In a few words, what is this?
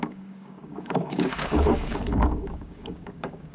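fish splash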